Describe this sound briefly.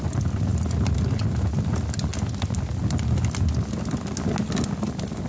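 Wood fire burning in a fireplace: irregular crackles and pops from the logs over a low, steady rumble of the flames.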